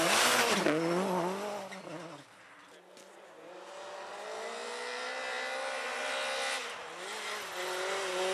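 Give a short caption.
Volvo 240 rally cars driven hard past one at a time, engines revving high and falling away through gear changes.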